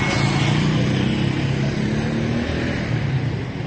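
Small motorcycle engine of a Philippine tricycle (motorcycle with passenger sidecar) running steadily as it passes close by. The engine note eases off about three seconds in.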